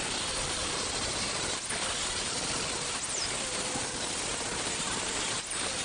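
Handheld angle grinder grinding the welds and edges of welded mild steel bar stock. It runs steadily and loudly, dipping briefly about one and a half seconds in and again near the end as the disc eases off the metal.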